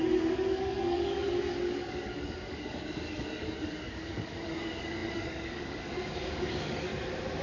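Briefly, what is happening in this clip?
E231-1000 series electric commuter train accelerating away, its inverter-driven traction motors whining in several tones that climb slowly in pitch over the rumble and clatter of the wheels on the rails.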